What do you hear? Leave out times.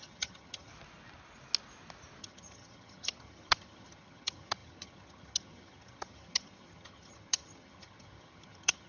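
Wood fire crackling in a small wood-burning camp stove.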